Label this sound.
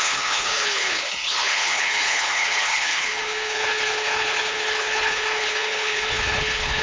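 grinder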